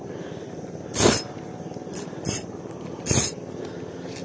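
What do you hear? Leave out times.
Small spinning reel (a Ryobi Smurf 1000) being cranked against a hooked trevally on a bent light rod.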